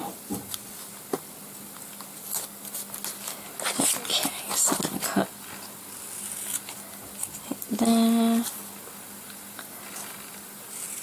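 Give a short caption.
Small pieces of sticker paper handled on a journal page.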